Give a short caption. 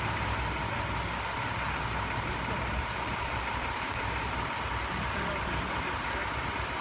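Idling fire trucks and emergency vehicles running steadily.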